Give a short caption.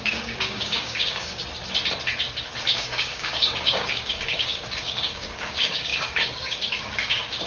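Hot oil sizzling around a whole flatfish frying in a pan: a steady hiss thick with tiny crackling pops.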